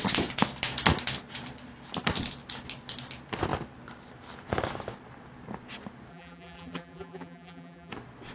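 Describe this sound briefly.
Permanent marker scratching across a foil balloon as a message is written on it, in many short, quick strokes.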